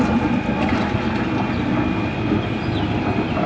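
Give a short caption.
Inboard diesel engine of a Linssen 320 AC motor cruiser running steadily at low speed while the boat manoeuvres slowly out of its berth, giving an even low hum.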